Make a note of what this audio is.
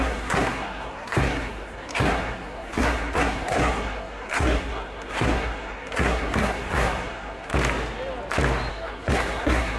11 setembre 2021 in inde independencia amb bombo de fons
independencia, setembre, de, inde, 11, fons, street, barcelona, bombo, 2021, amb